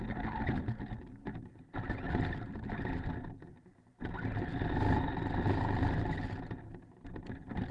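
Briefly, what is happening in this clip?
Traxxas Stampede RC truck driving through snow, heard from a camera mounted on the truck: its motor runs steadily, rising and falling with the throttle, over the rumble of the tyres and chassis.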